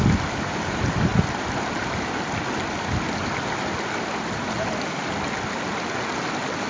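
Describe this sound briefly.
Rushing river rapids, a steady water noise.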